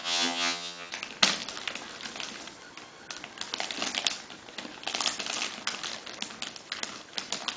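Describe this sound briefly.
A thin transparent plastic dust bag crinkling and rustling as it is handled and pressed down inside a clear plastic container, with irregular crackles and a few sharp clicks.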